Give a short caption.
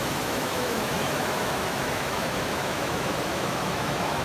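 Fountain water falling and splashing, a steady, even rush.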